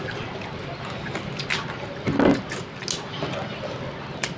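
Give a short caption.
Wax apples (rose apples) being bitten, chewed and pulled apart by hand, giving many small crisp crunches and clicks.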